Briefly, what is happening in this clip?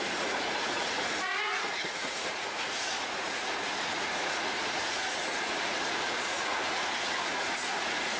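Freight train of covered hopper wagons rolling past close by, its wheels running and clattering over the rails in a steady, loud rumble.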